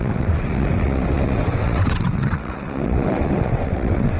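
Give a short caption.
Rushing whitewater of a river rapid heard close up from the front of a packraft, a steady loud churn with wind on the microphone.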